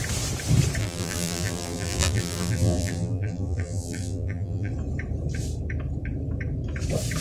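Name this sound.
turn signal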